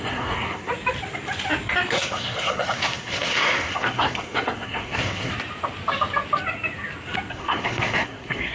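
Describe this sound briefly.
Chickens clucking in short repeated calls.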